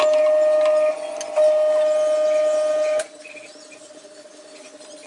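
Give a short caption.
A steady, pure-sounding high hum with short clicks of a wooden spoon stirring in a frying pan.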